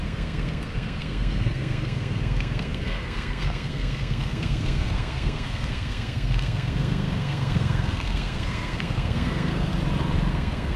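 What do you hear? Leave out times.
Wind buffeting the microphone during a bicycle ride, a steady low rumble with road traffic beneath it. A few brief faint tones come through along the way.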